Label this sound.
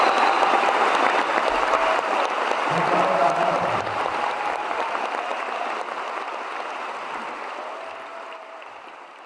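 applause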